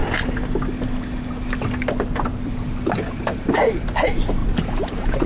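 Small fishing boat on open water, with a steady low hum running through it and scattered light clicks and knocks from rod and reel handling.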